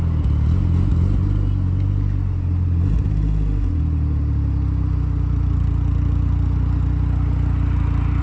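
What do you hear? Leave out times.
Mitsubishi Lancer Evolution VII and Lotus Elise engines idling with a steady, deep exhaust rumble.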